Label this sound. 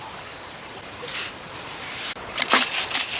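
fish flapping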